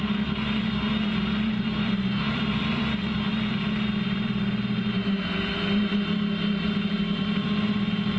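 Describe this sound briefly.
Drone's electric motors and propellers whining loudly and steadily, heard from the camera mounted on the drone itself.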